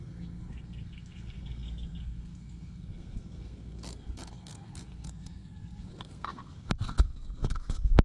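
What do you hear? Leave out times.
Small birds chirping over a low outdoor rumble.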